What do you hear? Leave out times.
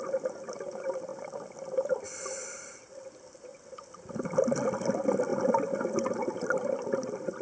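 Underwater sound of a scuba diver breathing through a regulator.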